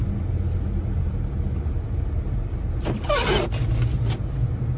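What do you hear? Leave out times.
Steady low rumble inside a moving car's cabin, from tyres on a snow-covered road and the engine.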